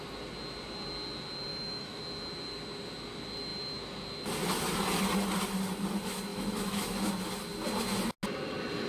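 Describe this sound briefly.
Twin-shaft putty mixer running with a steady motor drone and a thin high whine.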